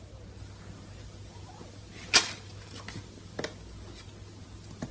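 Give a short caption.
Bengal kittens' paws scratching and stepping in granular cat litter in a plastic tray: faint scattered scratches and small clicks.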